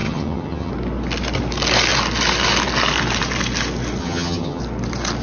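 Paper burger wrapper crinkling as it is handled, loudest about one and a half seconds in and fading out before the end, with a few light clicks over a steady low hum.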